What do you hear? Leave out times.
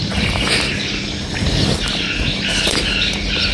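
Outdoor insect and bird ambience: insects chirping steadily with birds calling, over a faint low hum. There are a few sharp clicks now and then.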